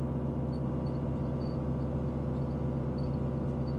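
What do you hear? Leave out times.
Scania R450 truck's 13-litre straight-six diesel running at a steady cruise, heard from inside the cab as a steady low hum.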